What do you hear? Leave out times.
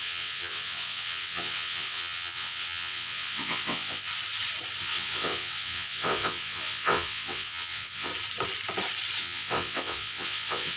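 Chopped onions sizzling in hot oil in a non-stick frying pan, stirred with a spatula that scrapes and now and then knocks against the pan.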